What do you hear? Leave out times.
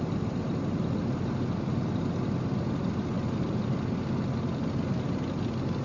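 Engine of a lifted first-generation Dodge Ram mud truck running steadily as it crawls through shallow mud, with no revving.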